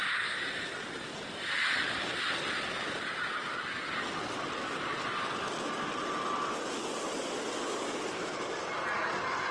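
Boeing 737 climbing out at takeoff thrust, its CFM56 turbofan engines making a loud, steady jet noise that dips briefly about a second in.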